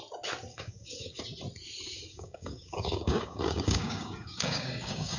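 Handling noise: faint rustling with scattered light clicks and knocks, and two sharper knocks in the second half.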